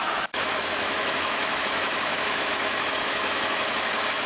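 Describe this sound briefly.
Diesel engine of a backhoe loader running steadily while it digs through collapsed rubble, with two brief breaks in the sound where the footage is cut.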